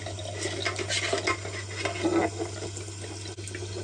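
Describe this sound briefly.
Kitchen tap running into a stainless-steel sink while a lobster is rinsed under it, with irregular knocks and clatters of the shell and a wooden chopping board against the sink.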